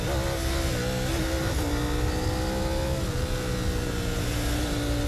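Ducati Panigale V4 SP2's 1,103 cc Desmosedici Stradale V4 engine pulling steadily at speed on the road, heard from onboard under heavy wind rush on the microphone. The note climbs slightly, then eases back a little about halfway through.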